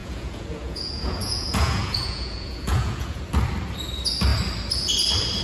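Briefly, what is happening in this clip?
Athletic sneakers thumping and squeaking on an indoor court floor during standing vertical jumps.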